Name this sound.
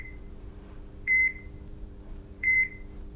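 heart monitor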